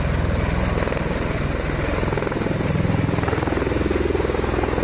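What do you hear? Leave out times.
Bell Boeing V-22 Osprey tiltrotor with its nacelles up in helicopter mode, lifting off and hovering: the two large proprotors beat steadily low down under the loud, steady run of its turboshaft engines.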